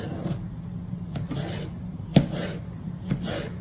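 Kitchen knife slicing a zucchini lengthwise on a cutting board: the blade knocks the board three times about a second apart, the middle knock loudest, with a softer scraping of the blade through the flesh between.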